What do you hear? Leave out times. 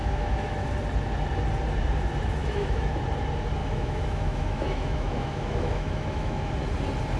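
Semboku Rapid Railway 5000 series electric train with Hitachi GTO-VVVF control, heard from inside the car while running between stations. Under a steady low rumble of wheels on rail, whining motor tones climb slowly in pitch as the train gathers speed.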